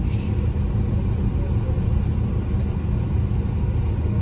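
Car engine idling while stopped, heard from inside the cabin as a steady low-pitched hum.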